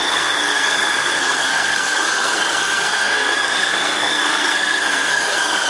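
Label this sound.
disc sander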